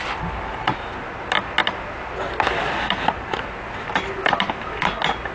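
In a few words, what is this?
padlock and key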